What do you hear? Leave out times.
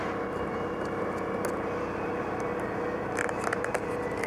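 Protective plastic film crinkling in a few short bursts as it is peeled off a car's side mirror.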